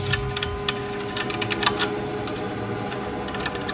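Small irregular clicks and ticks of a stainless gas line and its fitting nut being handled and threaded on by hand onto a recovery compressor's cylinder head, over a faint steady hum.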